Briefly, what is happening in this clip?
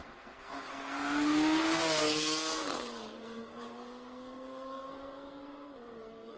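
BMW F80 M3 Competition's twin-turbo S55 straight-six, fitted with a non-resonated midpipe and an M Performance exhaust, accelerating past.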